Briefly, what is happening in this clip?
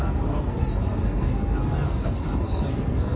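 Ford Crown Victoria's V8 pulling away from a stop, heard from inside the cabin.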